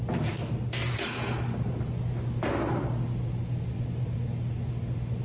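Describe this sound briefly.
Cast-iron vise parts knocking and clinking against a steel welding table while the vise is taken apart: a few light knocks.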